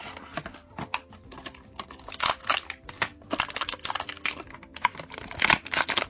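Clear plastic blister packaging of a mini doll being crinkled and pried open by hand: a rapid run of sharp clicks and crackles, loudest about two seconds in and again near the end.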